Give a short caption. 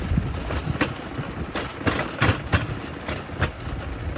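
Rail bike's steel wheels rolling on old jointed railroad track: a steady low rumble with irregular clacks and rattles from the wheels and frame.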